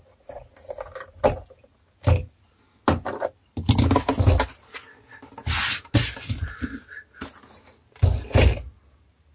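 Knocks and thunks of the induction cooktop's plastic casing being handled and set down on a workbench: a string of separate knocks, with the loudest thump about eight and a half seconds in.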